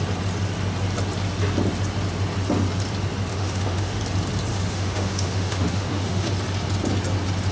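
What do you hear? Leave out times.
Sabudana and potato vadas deep-frying in hot oil in a kadai: a steady, rain-like sizzle with scattered crackles and pops as the fritters brown toward golden and crisp.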